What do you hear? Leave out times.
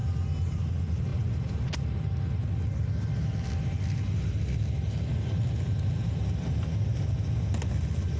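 Airliner cabin noise with the plane rolling on the ground: a loud, steady low rumble from the jet engines and the moving aircraft, with a faint steady whine and a few small clicks and rattles.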